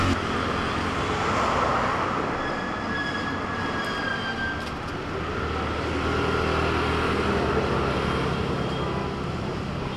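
Steady roadside traffic noise from passing vehicles, with a few brief high tones over it.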